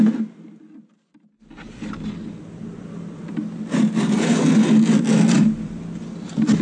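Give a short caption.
Peel ply being torn off a cured fiberglass lay-up.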